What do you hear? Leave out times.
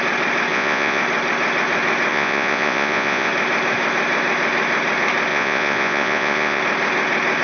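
Engine idling steadily, running the hydraulics of a boat-transport trailer, with a few faint clicks.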